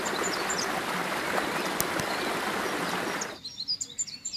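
Small birds chirping faintly over a steady hiss; about three and a half seconds in the hiss cuts off abruptly, leaving the bird chirps clearer over near quiet.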